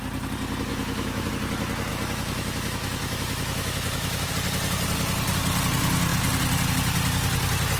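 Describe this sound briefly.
Yamaha MT-10 SP's crossplane inline-four, breathing through a Yoshimura Alpha exhaust, idling steadily.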